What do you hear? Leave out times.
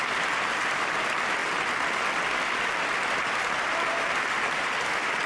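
Concert audience applauding steadily.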